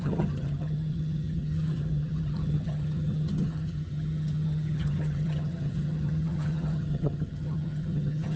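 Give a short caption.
Boat engine idling with a steady low hum, wind buffeting the microphone, and scattered light knocks on the boat.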